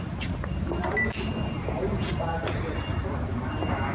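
Low, steady room hum with a few faint clicks and taps, one sharper click about one and a half seconds in.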